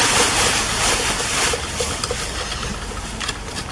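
Rustling hiss of hands handling thin antenna and video cables, louder for the first couple of seconds and then dropping, with a few light clicks later.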